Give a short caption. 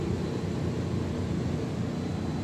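Breadcrumb processing line machinery running: a steady mechanical hum and whir from the vibrating sieve, conveyors and dryer, with a faint high whine.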